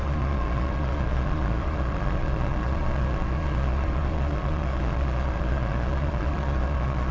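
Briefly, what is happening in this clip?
Universal U650 tractor's four-cylinder diesel engine running at steady revs.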